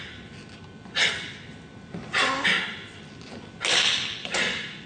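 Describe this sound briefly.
A martial artist working through a Shaolin form.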